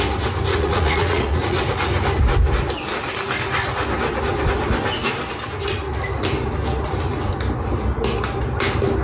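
Shaving brush working lather on the face: faint, quick crackling and scratching of the bristles through the lather, with a soft thump about two and a half seconds in.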